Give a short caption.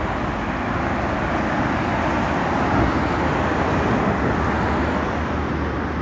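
Steady noise of a moving car: engine and tyre noise with a continuous low drone.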